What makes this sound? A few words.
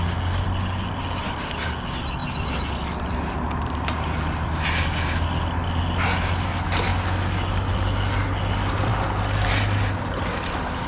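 engine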